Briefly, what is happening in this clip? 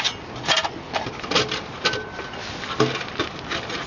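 Pomoly camping wood stove being unpacked from its carry bag and assembled by hand: a run of irregular clinks, knocks, scrapes and rustles from the stainless-steel stove parts and the bag.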